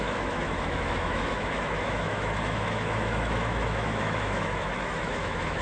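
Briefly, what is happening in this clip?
Heavy diesel machinery running.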